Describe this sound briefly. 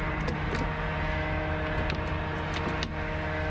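A truck engine running steadily at idle, with scattered sharp knocks and clicks of metal fittings being handled.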